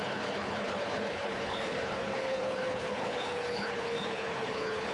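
Inside a VTA light rail car: the steady rumble of the moving train, with a motor whine falling slowly in pitch as it slows into a station.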